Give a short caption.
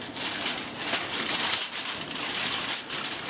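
Heavy-duty aluminum foil crinkling and crackling as it is pulled from the roll and folded around smoked meat.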